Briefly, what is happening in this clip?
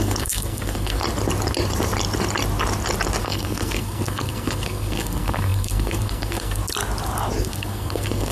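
A person chewing a mouthful of vinaigrette, the Russian beetroot salad, close to the microphone: irregular small crunches and mouth clicks throughout.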